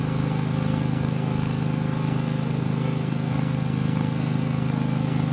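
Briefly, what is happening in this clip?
A pump running steadily, pushing liquid through the flow meters during a calibration run. It makes an even, unchanging drone with a low hum and a few fixed higher tones.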